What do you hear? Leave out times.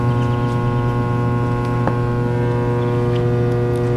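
Electric guitar amplifier and its huge loudspeaker humming with mains hum, a steady buzz made of several held tones, as the powered-up rig waits for the first chord.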